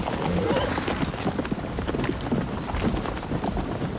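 Horses' hooves clattering: a dense, continuous run of quick hoofbeats.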